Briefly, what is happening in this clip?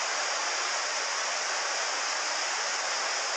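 Small waterfall in a mountain headwater stream pouring between boulders into a pool: a steady rush of falling water.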